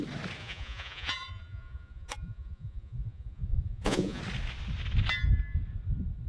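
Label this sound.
rifle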